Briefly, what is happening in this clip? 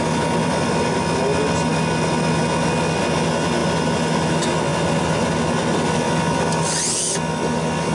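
R-22 refrigeration condensing unit running with a steady hum from its compressor and condenser fan.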